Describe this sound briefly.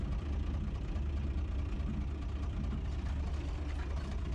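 The four-cylinder diesel engine of a UTB U445 DT tractor running steadily, heard loud from inside its cab.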